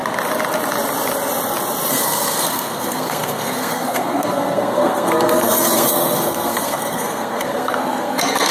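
A pencil scratching on paper as it traces around an upturned thermocol bowl, over a steady background hiss, a little louder around the middle.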